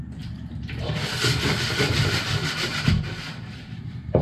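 Wire balloon whisk swishing through liquid egg yolks and scraping against a large stainless-steel bowl as dissolved coffee is poured in, in two spells of about two seconds and half a second.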